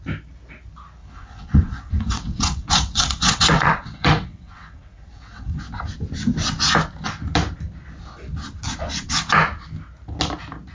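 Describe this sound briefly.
Victorinox 8-inch chef's knife slicing the rind off a standing butternut squash in downward strokes, rasping through the skin and knocking onto a wooden cutting board. The strokes come in several bursts, with about five sharp knocks of the blade on the board.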